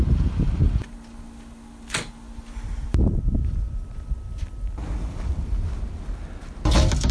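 Low wind rumble on the microphone outdoors, broken by abrupt cuts into quieter stretches. Near the end comes a loud metallic clatter as a metal rural mailbox door is pulled open.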